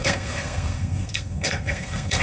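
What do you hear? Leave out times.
Irregular light clicks and clacks of curtain hooks being fitted onto the runners of a ceiling curtain track, a dozen or so sharp ticks spaced unevenly.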